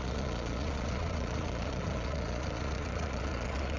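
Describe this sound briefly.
Farm tractor's diesel engine running steadily under load, pulling a sugarcane planter through the soil.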